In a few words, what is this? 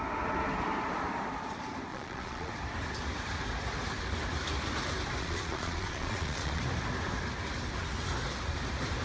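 freight train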